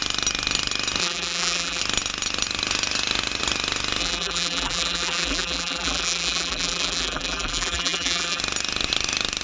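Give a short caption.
Electric demolition breaker hammering continuously into old, thick, steel-mesh-reinforced concrete foundation.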